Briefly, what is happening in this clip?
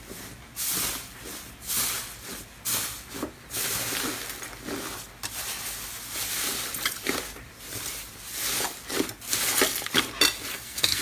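Hands pressing, kneading and squeezing a grainy 'tofu dregs' slime.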